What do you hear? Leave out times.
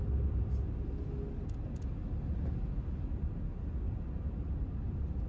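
Steady low rumble of tyres and engine heard from inside a moving car's cabin, cruising at highway speed.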